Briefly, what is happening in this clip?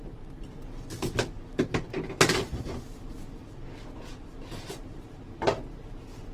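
A small trading-card box (Leaf Ultimate Draft) being handled and opened on a table: scattered knocks and taps.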